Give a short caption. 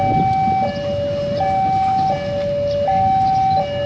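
INKA-built diesel commuter train passing close.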